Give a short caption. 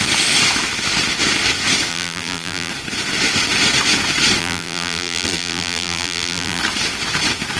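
Ground fountain firework spraying sparks.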